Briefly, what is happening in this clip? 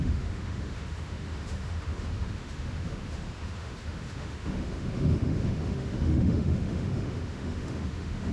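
Heavy rain pouring steadily.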